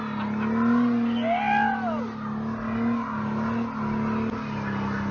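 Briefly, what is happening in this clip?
Ute doing a burnout: its engine held at high revs with the rear tyres spinning and squealing on the road.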